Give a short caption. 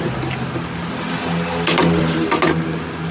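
A wooden block used as a mallet knocking a steel chisel into a hardwood door frame, cutting out the corner joint. It goes as sharp taps in quick clusters of two to four, over and over.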